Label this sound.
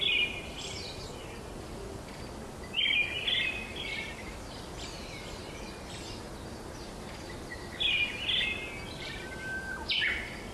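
bird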